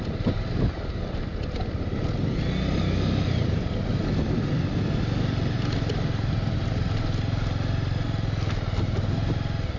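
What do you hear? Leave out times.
Motorcycle engine running on a rough dirt track, its revs rising and falling at times.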